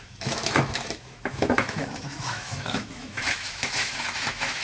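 Bubble wrap and plastic packaging crinkling and rustling as a flower bouquet is handled and pulled out of a cardboard shipping box, with scattered crackles and clicks that grow denser in the second half.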